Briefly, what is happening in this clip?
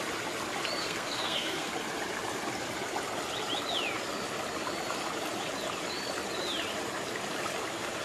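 Shallow rocky stream trickling steadily over stones.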